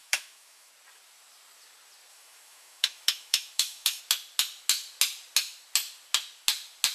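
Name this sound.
striking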